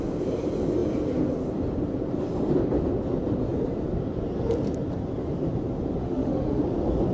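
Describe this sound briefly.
An R142A subway car running on the track, heard from inside the car: a steady, loud rumble of wheels and running gear.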